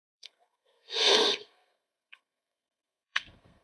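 Close-up mouth sounds of eating ripe mango: a loud wet slurp about a second in, with a few short lip smacks and clicks around it.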